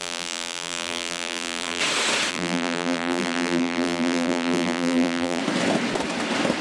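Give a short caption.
Miniature steam railway train running, heard from aboard: steady running noise with a continuous fine clatter of small wheels on the track.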